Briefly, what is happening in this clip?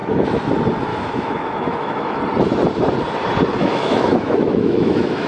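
Road traffic passing on the street alongside.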